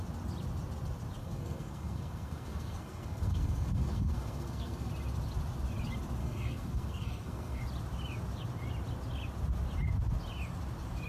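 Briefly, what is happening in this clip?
Wind rumbling on the microphone.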